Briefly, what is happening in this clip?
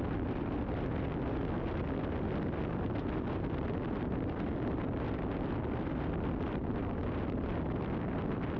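Steady, loud rushing noise, like wind buffeting the microphone over a low rumble, unbroken and even in level.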